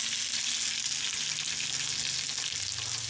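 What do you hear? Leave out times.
Bangda (Indian mackerel) sizzling as it shallow-fries in a little hot oil in a flat pan.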